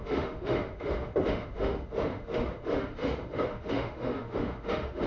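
Hand pump drill boring a hole in wood: each push on the crossbar spins the flywheel and bit, and the bit rasps into the wood in a steady rhythm of about three strokes a second.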